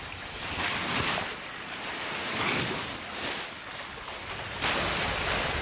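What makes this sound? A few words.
sailboat at sea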